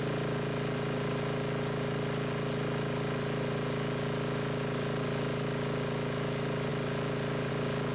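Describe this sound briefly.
Diesel engine of an Ingersoll-Rand MC-2A rotary air compressor running steadily under load as the compressor builds receiver tank pressure toward about 150 psi.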